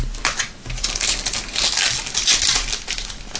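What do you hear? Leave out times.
A foil trading-card pack wrapper being torn open and crinkled in the hands, faint.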